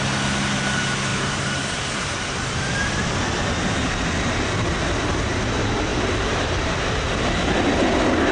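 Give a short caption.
Boeing 767 freighter's GE CF6-80C2 turbofan engines spooling up to takeoff thrust.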